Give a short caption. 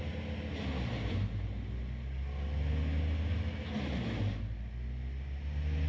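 Diesel engine of a truck-mounted crane running steadily.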